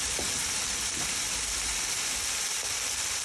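Chopped onion, red and yellow bell pepper and spring onions frying in a pan: a steady, even sizzle.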